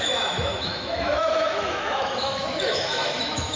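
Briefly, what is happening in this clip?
Basketball game sounds in a large, echoing gym: a ball bouncing on a hardwood court with many short strikes, and players and spectators calling out.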